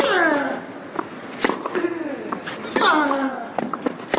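Tennis rally on a clay court: four racket-on-ball strikes about a second and a half apart, with a loud grunt falling in pitch on the first and third hits. Lighter ticks of the ball bouncing come between the hits.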